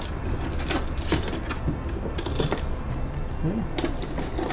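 A one-handed trigger bar clamp being squeezed tight onto wood, its trigger mechanism making a series of irregular sharp clicks.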